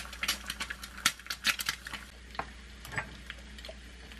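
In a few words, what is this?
spoon stirring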